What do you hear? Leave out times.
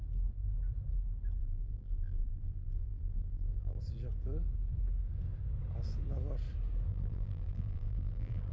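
Steady low rumble of wind buffeting a moving action camera's microphone.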